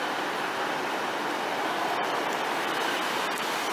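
Northern passenger multiple-unit train running past close alongside the platform, a steady, even noise of its wheels and running gear.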